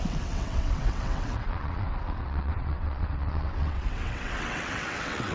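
Car driving, heard from inside the cabin: a steady low rumble of engine and road noise, with a rushing hiss swelling near the end.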